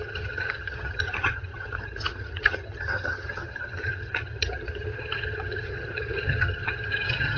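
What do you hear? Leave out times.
Riding noise from a bicycle: low rumble from wind and the road, a steady high hum, and scattered knocks and clicks from bumps.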